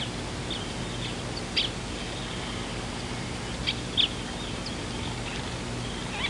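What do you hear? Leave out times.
Scattered short bird calls and chirps over a steady low background hum.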